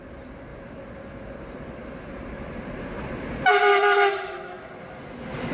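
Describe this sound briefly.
Freight train approaching on an electrified line, its rumble growing louder.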